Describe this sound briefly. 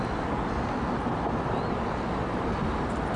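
Steady low rumble of engines and traffic noise on a busy harbour waterfront, with no single sound standing out.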